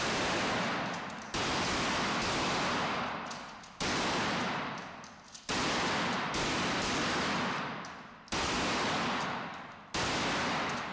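Gunshots fired one at a time in an indoor shooting range: about five loud shots roughly two seconds apart, each followed by a long echo dying away off the range walls.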